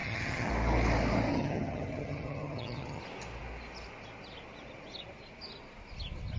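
A car driving past on the road, swelling to its loudest about a second in and then fading away.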